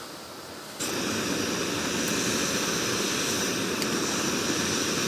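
Backpacking gas canister stove burning at full flame under a pot, with a steady rushing hiss. It comes in abruptly about a second in.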